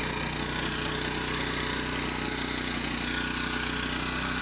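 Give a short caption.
Small single-cylinder petrol engine of a two-wheel walk-behind tractor running steadily at working throttle while its rear rotary tiller churns soil.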